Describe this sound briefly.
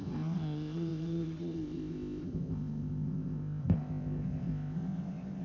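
Single-turbo Nissan 370Z's 3.7-litre VQ37VHR V6 heard from inside the cabin, accelerating hard.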